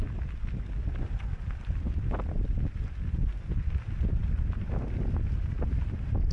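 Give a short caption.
Wind buffeting the microphone of a camera on a moving mountain bike, over the rumble of knobby tyres rolling on a loose gravel track, with scattered rattles and knocks as the bike jolts over stones.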